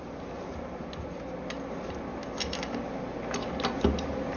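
Light metal clicks and taps, with some rubbing, as the aluminium rocker box of a Harley-Davidson Evolution V-twin is worked loose and lifted from the cylinder head, its bolts still in place. The taps come irregularly and grow more frequent in the second half.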